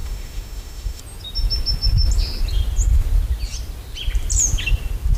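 Wild birds chirping and calling, with a short rapid trill about one and a half seconds in and several quick chirps after it, over a low uneven rumble.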